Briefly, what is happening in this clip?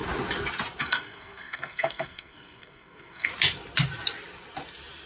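Scattered clicks and light knocks of a PC expansion card being worked out of its slot and lifted out of a sheet-steel computer case.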